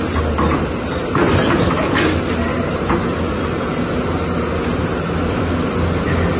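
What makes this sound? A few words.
excavator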